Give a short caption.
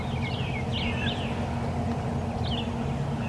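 A wild turkey gobbling, with songbirds chirping throughout and a steady low hum underneath.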